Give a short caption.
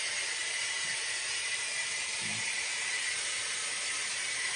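Handheld hair dryer blowing steadily, a constant rushing hiss with a steady high whine.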